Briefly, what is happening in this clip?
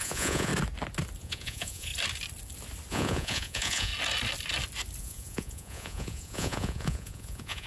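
Slabs of ice scraping and grating against each other as they are fitted onto a stick frame, with crunching steps in frozen snow. The sounds come as a string of separate, uneven scrapes and crunches.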